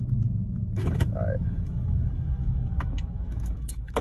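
Steady low rumble with a short voice-like call about a second in, and sharp clicks near the end.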